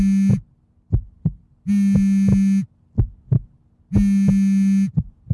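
Mobile phone vibrating on a wooden table: four buzzes of about a second each, roughly two seconds apart. Paired low thumps like a heartbeat fall between them.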